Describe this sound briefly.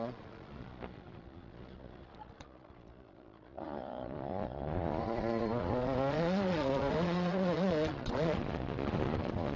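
Small off-road motorcycle engine heard from on board, revving up and down as the throttle is worked over a dirt course.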